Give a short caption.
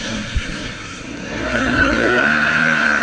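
Dirt bike engine heard from an on-bike camera, revving up and falling back again and again as the rider opens and closes the throttle through a motocross lap, with short knocks from the bike over the ground.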